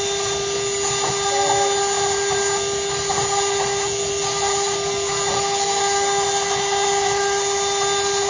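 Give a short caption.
CNC spindle whining at a steady pitch as an engraving bit mills copper off a circuit board.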